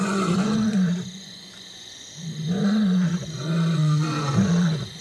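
Male lion roaring: deep calls that rise and then fall in pitch. The first ends about a second in, and after a short pause a longer one runs from about two and a half seconds to five seconds. This is roaring used by lions to signal to other prides.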